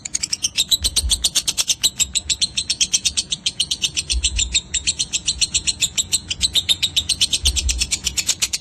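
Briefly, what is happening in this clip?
Lovebird singing a long ngekek.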